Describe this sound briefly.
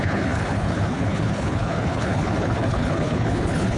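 Steady low hum of a running fresh pho noodle production line, with liquid rice batter sloshing as an agitator stirs it in a stainless steel tank.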